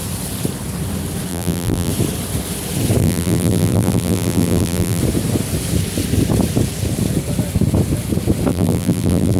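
Floodwater rushing and splashing along the side of a vehicle as it ploughs through a flooded street, with wind on the microphone; it grows louder about two and a half seconds in.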